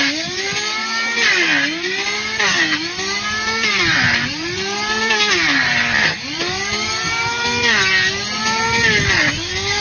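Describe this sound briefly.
Electric chainsaw cutting through a donkey's hoof horn.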